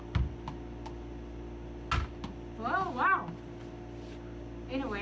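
Small toy basketball play: a dull thump about half a second in, then a single sharp knock about two seconds in, the loudest sound, typical of the ball striking the toy hoop's plastic backboard. Short rising-and-falling vocal sounds follow twice, the second running into laughter.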